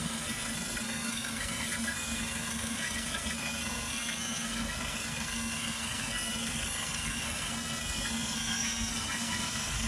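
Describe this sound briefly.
Kia Bongo III truck's engine idling, a steady even hum, heard from beneath the truck.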